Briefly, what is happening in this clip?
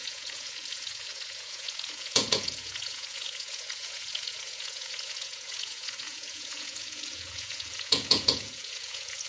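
Onion, tomato and green-chilli masala sizzling in hot oil in a metal pan, with a spatula scraping and knocking against the pan now and then.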